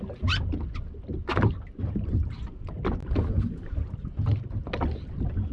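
Water lapping and slapping against the hull of a small open fishing boat, in short splashes about once a second over a steady low rumble.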